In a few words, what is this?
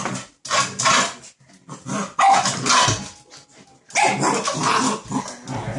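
dog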